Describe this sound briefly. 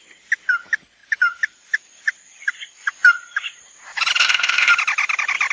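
Crakes (tikusan, a red-eyed crake), male and female, calling in a lure-call recording: spaced sharp single notes build into long, loud, falling rattling trills.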